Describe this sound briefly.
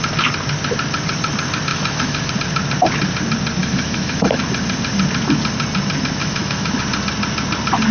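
Yamaha 40 hp outboard motor idling steadily at about 800 rpm, with an even rapid ticking.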